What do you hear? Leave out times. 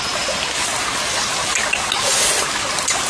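Shallow stream water trickling steadily over rocks.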